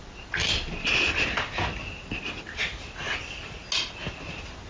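A dog sniffing and panting: a few short, breathy puffs of air, the strongest about a second in and near four seconds in.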